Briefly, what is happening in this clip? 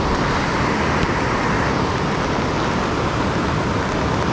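Steady rushing of the Youghiogheny River running high and brown through whitewater rapids.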